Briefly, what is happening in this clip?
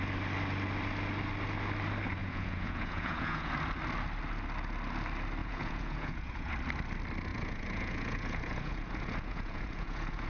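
Briggs & Stratton four-stroke kart engine running hard on the circuit, its note rising and falling as the kart brakes and accelerates through the corners, with other karts' engines running close by.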